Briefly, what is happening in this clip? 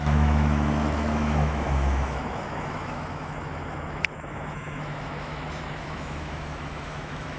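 Busy city street traffic.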